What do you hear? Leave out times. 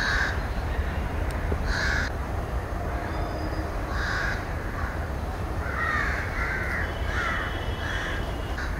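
Crows cawing over and over, many short calls scattered through, over a steady low rumble.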